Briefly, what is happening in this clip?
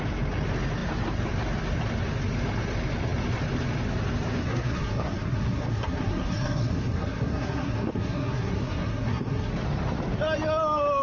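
Steady diesel engine and road noise heard inside the cab of a loaded Ashok Leyland Ecomet truck under way.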